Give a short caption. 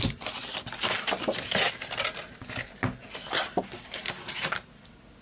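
Rustling and crinkling of a sheet of patterned paper being handled and fitted onto the metal rings of a ring-bound journal, with many small clicks.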